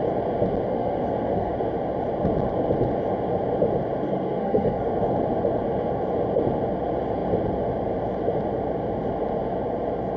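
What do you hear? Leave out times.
Steady tyre and road noise of a car driving, heard inside the cabin through a windshield dashcam, with a few light knocks now and then.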